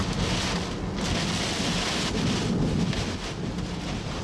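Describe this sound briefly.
Heavy rain beating on a car's windshield and roof, heard from inside the car as a dense, steady wash of noise.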